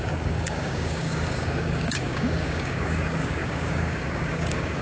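Steady rush of a shallow, rippling creek flowing over stones, with a low rumble under it. A sharp click about a second in and a louder one about two seconds in.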